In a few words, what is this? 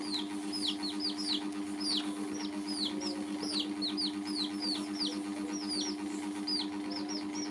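chick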